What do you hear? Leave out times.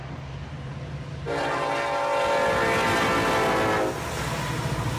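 Union Pacific SD70ACe diesel locomotive leading a manifest freight, sounding its Nathan K5LLA five-chime air horn in the long-long-short-long grade-crossing pattern as it approaches.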